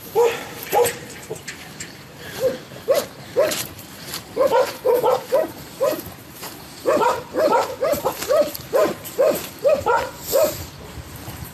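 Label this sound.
dog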